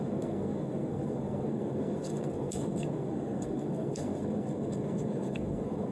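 Small screwdriver tightening the negative post screw on a Genesis rebuildable atomizer: light metallic clicks and ticks, two of them sharper near the middle, over a steady low room hum.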